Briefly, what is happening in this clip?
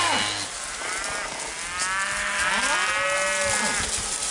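Calves bawling.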